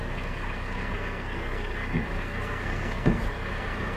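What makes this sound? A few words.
boat engine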